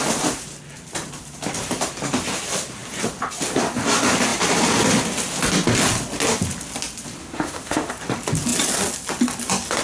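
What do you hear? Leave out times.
Plastic stretch wrap film pulled taut off a hand-held roll and wound around a cardboard shipping box: an irregular, on-and-off rustling crackle of the stretching film.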